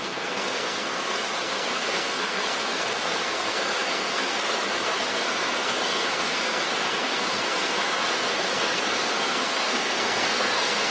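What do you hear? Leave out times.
Shallow river water rushing steadily over a ford.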